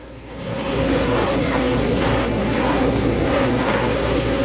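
Diesel-powered parts-cleaning hot tank running with a steady mechanical hum that comes up about half a second in.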